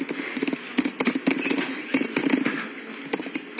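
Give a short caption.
Computer keyboard typing: a steady run of quick, irregular key clicks.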